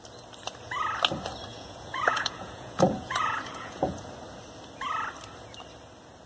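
Homemade slime squelching as it is kneaded and squeezed by hand: a few short, squeaky gurgling notes about a second apart, with a couple of wet slaps.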